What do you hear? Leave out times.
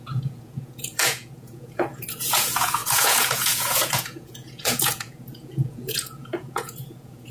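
Close-up chewing and biting of crispy KFC fried chicken: irregular crunches of the fried coating between quieter chewing.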